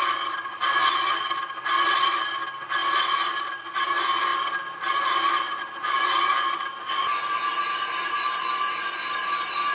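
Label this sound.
lathe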